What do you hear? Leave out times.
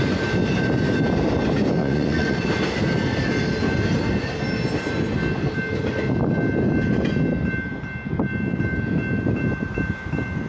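BNSF intermodal freight train of trailer-loaded spine cars rolling past at a grade crossing, a steady rumble of wheels on rail, while the crossing's warning bell rings on a steady tone.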